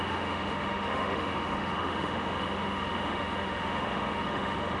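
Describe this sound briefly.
Rotax 912 flat-four engine of a BushCaddy R-80 floatplane running steadily, heard from inside the cockpit.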